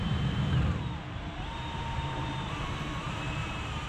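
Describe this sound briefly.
Cordless drill running against the wall, its motor whining steadily with the pitch stepping up and down as the trigger is eased and squeezed.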